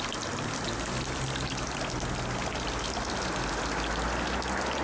zürich 8 - zolliker-/ecke altenhofstrasse, brunnen
zolliker-/ecke altenhof-strasse